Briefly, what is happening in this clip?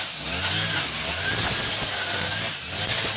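Echo RM435 40cc two-stroke brush cutter running with a nylon line trimmer head.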